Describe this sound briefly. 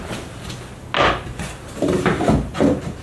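Pneumatic stapler driving 1-inch staples through cedar shingles into plywood: two loud sharp shots, each with a short burst of air, among lighter knocks.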